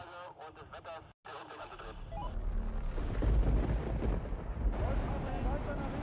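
A voice speaks briefly, then after a short break strong wind buffets the microphone from about two seconds in: a loud, deep, rough rumble.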